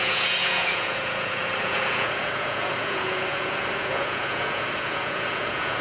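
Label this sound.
power cutter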